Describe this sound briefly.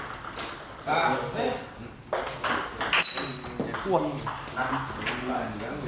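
Table tennis ball being hit by bats and bouncing on the table, sharp clicks at irregular intervals, with people talking throughout.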